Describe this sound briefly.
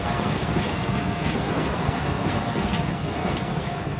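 Japanese level-crossing alarm ringing steadily while a long container freight train approaches and passes.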